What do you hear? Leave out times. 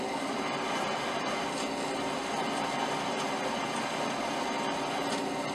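Drill press running steadily, a number 6 twist drill boring into a hardened steel bolt lubricated with a little oil: a constant motor hum with the grind of the bit cutting the steel.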